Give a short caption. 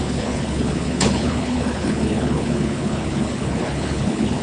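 Heavy diesel machinery, an excavator and a tipper truck, running steadily at an ore unloading point.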